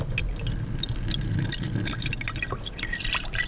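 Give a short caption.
Scattered knocks and clatters of things being moved about while searching an under-counter storage drawer.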